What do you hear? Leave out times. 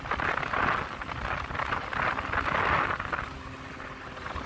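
Boat underway: rushing water and wind noise that surges irregularly, over the steady low tone of the 1976 Johnson 55 hp two-stroke outboard running under way.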